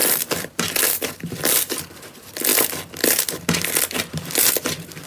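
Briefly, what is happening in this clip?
Hands squeezing and kneading slime: a dense run of small crackles and pops.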